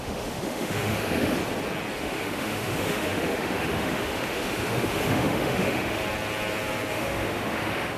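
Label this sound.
sea waves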